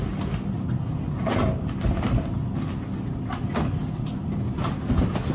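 Cardboard packaging being handled and pulled out of a box: scraping and rubbing with sudden knocks, the loudest about one and a half seconds in, over a steady low hum.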